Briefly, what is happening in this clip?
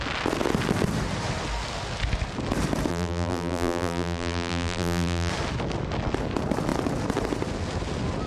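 Aerial fireworks going off in a continuous barrage of bangs and crackling.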